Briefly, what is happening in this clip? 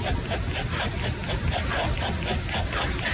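Staedtler Pigment Liner 0.1 fineliner scratching across paper in a quick run of short strokes, faint, as fur is hatched in.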